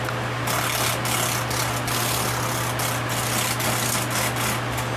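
Giant cicada giving a rough, broken buzzing distress call while caught by a scorpion, from about half a second in to near the end, over a steady low hum.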